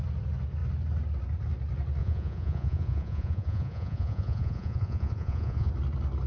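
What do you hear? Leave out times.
Corvette V8 engine, running with its hood off: a steady idle.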